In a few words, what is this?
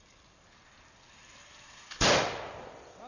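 gunshot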